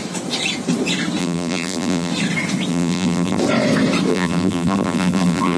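Birds in a pigeon and poultry shed: scattered short high chirps over a low steady background, with a louder call nearly four seconds in.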